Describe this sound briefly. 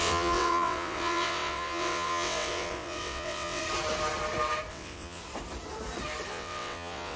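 Freight train of boxcars rolling past close by: a steady rumble and clatter of steel wheels on the rails, with brief high wheel squeals now and then.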